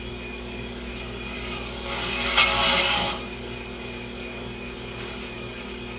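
Steady low electrical hum from a vintage Admiral 16R11 tube television as it is powered up on the bench. About two and a half seconds in there is a brief rush of hiss with a sharp click.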